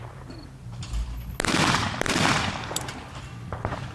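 Two shotgun shots at a pair of clay targets, about half a second apart, each followed by a fading echo.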